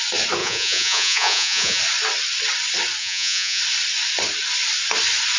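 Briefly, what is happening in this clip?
Chopped tomatoes frying in oil in a metal kadhai, a steady sizzle under frequent scrapes and knocks of a spoon stirring against the pan. The tomatoes are being cooked down until they soften.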